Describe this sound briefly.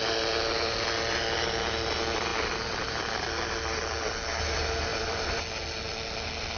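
Small garden-railway model train running on outdoor track.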